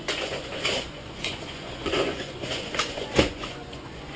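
Hands handling an airsoft shotgun in its foam-lined cardboard box: faint scattered taps, rustles and knocks, the loudest a sharp knock about three and a half seconds in.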